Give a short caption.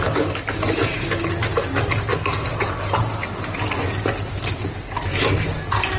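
A dog eating rice and chicken from a stainless steel bowl, its muzzle and teeth knocking the metal in a run of small clicks and clinks.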